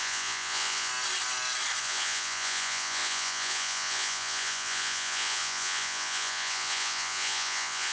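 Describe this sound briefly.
Remington Wetech PF7580 electric foil shaver running as it is drawn over stubble on the neck.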